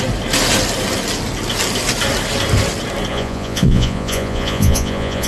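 Water running and being poured into a metal milk can, with two dull knocks about a second apart near the end.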